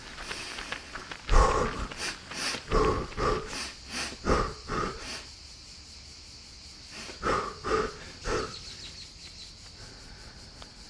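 A runner's hard breathing: short, panting breaths about two a second that stop and then come again in a few more gasps. Behind them is a steady high drone of summer insects.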